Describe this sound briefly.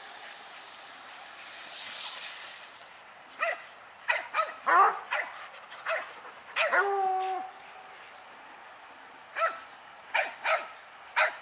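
Several dogs barking and yipping in short, scattered bursts, excited by chasing a remote-control car. Some calls are sharp high yips and others lower barks.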